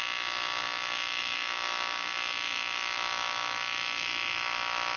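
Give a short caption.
AC TIG welding arc on a cast aluminum compressor housing.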